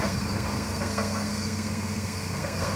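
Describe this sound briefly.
Hitachi hydraulic excavator's diesel engine running steadily.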